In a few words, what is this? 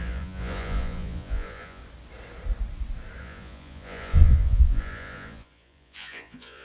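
breathing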